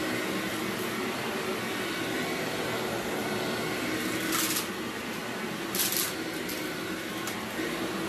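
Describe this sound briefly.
Upright vacuum cleaner running steadily over carpet, a constant motor hum broken by three short, sharp rattles.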